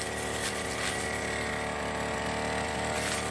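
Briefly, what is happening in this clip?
Backpack brush cutter's small petrol engine running steadily under load as its blade cuts through thick alang-alang grass, with frequent sharp ticks from the blade striking stalks.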